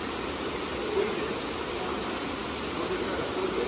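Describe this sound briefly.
Steady rush of falling and splashing water from splash-pad fountains and a water-play table pouring into its basins.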